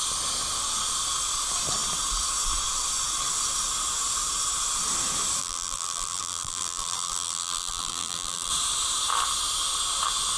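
Steady hiss of dental suction running, with a brief soft rustle about two and a half seconds in.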